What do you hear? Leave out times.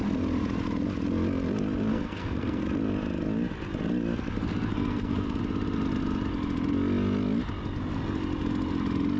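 Dirt bike engine running on a trail ride, its pitch rising and falling with throttle and gear changes.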